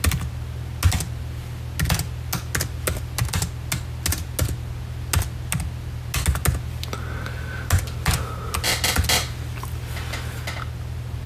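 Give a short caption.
Typing on a computer keyboard.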